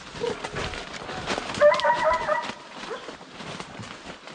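Hunting dogs baying while trailing a wild boar, one long held bay about two seconds in, amid faint crackling.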